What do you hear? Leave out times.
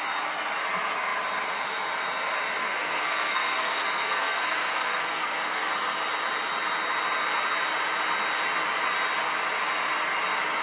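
Electric heat gun switched on and blowing steadily over wet epoxy resin.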